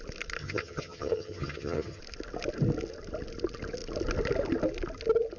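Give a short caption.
Muffled underwater sound on a submerged camera: water sloshing and gurgling bubbles.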